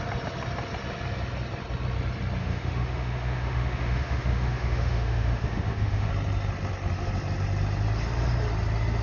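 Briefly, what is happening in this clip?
Diesel engines of a dump truck and a Komatsu D20A crawler bulldozer running, a steady low drone that swells and eases as the machines work.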